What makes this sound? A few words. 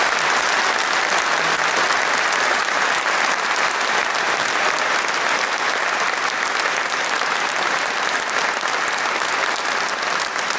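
applause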